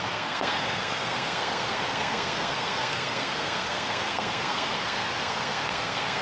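Steady rushing background noise, with one sharp click about half a second in.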